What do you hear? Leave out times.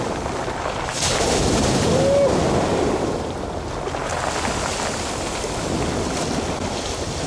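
Small sea waves breaking and washing onto a pebble beach.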